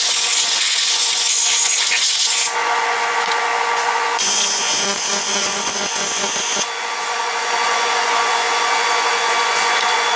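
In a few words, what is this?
TIG welder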